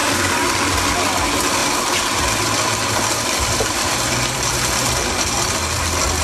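Street-food stall noise: a steady hiss with a low hum underneath and a few light clicks.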